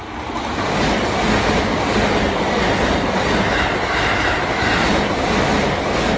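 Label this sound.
train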